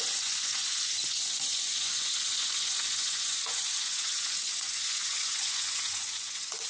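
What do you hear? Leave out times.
Pork pieces sizzling in hot oil in a metal kadai, stirred and scraped with a steel ladle that knocks against the pan now and then.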